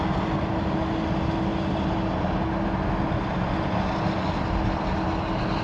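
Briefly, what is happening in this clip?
Claas self-propelled forage harvester chopping maize, its engine and cutterhead running at a steady working hum, with the tractor hauling the silage trailer alongside.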